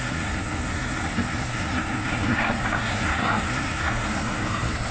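Mitsubishi Fuso prime mover's diesel engine running steadily as the truck pulls a lowbed trailer slowly forward, a deep even rumble.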